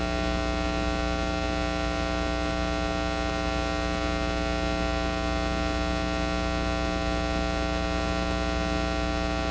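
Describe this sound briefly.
Steady electrical mains hum, a buzz with many evenly spaced overtones that never changes, on the track of a silent film transfer.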